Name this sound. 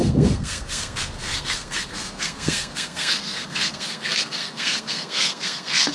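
tire scrubbing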